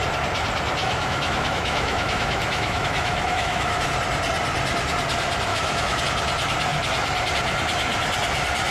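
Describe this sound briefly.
A 12-inch gauge live-steam locomotive pulling loaded passenger cars, its rapid running beats and rail noise growing louder as it approaches.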